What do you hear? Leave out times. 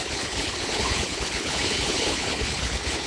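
A Caltrain gallery train running at speed, heard from inside its leading cab car: a steady, low rumble of the running gear and wheels on the rails.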